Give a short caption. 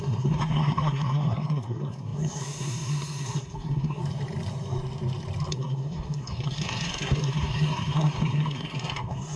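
Scuba diver breathing through a regulator underwater.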